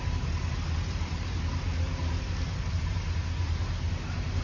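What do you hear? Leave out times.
Narrowboat's diesel engine running steadily at cruising speed inside a brick canal tunnel, an even low throb with no change in revs.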